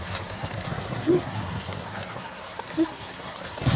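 A large bamboo kolecer, a Sundanese wind propeller with a humming bow, turning in the wind: a steady low hum with a brief higher rising note about every second and a half, and a louder burst of noise near the end.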